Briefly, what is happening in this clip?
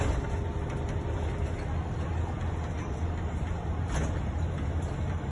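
Bus engine running, heard from inside the passenger cabin as a steady low rumble, with a few sharp clicks and knocks from the bodywork and fittings.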